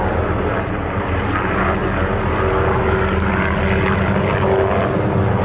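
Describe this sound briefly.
Helicopter in flight: a steady drone of its engine and rotor with a low hum that holds unchanged.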